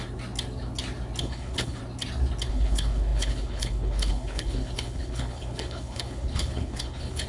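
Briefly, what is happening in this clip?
Mechanical clock movement, a Franz Hermle chime movement, ticking steadily with an even beat.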